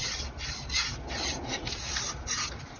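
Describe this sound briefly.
Hand sanding.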